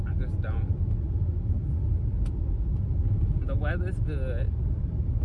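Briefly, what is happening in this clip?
Steady low rumble of a car heard from inside the cabin, with a voice coming in and out over it.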